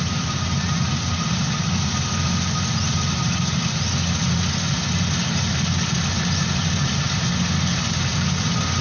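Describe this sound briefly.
Kubota rice combine harvester's diesel engine running steadily under load as it cuts and threshes rice in soft, muddy ground: an even low rumble with a faint steady whine over it.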